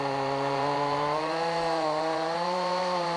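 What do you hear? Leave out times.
Two-stroke chainsaw at full throttle cutting through a thick oak trunk, its pitch sagging under load a few times.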